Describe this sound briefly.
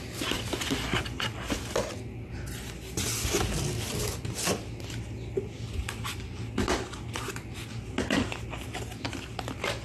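Glass food-storage containers with plastic snap-lock lids being unpacked from a cardboard box: irregular knocks and clicks of lids and glass against cardboard and each other, with scraping and rustling of the packaging.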